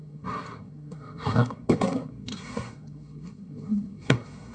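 A few light knocks and a short scrape of a metal can against a bowl as condensed cream of mushroom soup is poured out of the can, over a faint steady hum.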